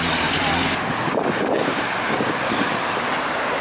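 Datsun 510 sedan driving slowly away at low revs, its engine note steady and then fading out about a second in. After that come faint background voices.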